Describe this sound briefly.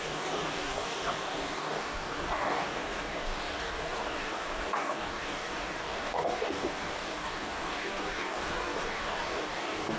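Thick onion-tomato masala paste sizzling and bubbling in oil in a kadhai, with a few short pops now and then. The oil is starting to separate and rise to the surface, the sign that the masala is nearly cooked.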